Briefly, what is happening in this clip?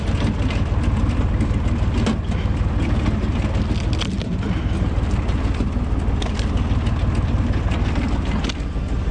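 U445 DT tractor's diesel engine running steadily to drive a PTO screw-cone log splitter.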